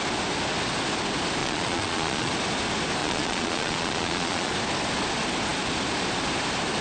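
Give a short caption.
Waterfall: a loud, steady rush of falling water close by.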